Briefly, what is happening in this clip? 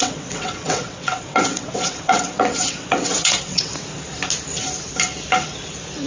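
Wooden spoon stirring whole spices (bay leaves, cinnamon, black peppercorns) in hot oil in a nonstick kadhai: irregular scrapes and taps of the spoon on the pan over a faint sizzle of the spices frying.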